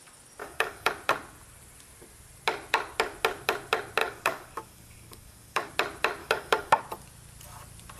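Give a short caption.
A wooden mallet striking a chisel as it cuts a joint into a wooden beam.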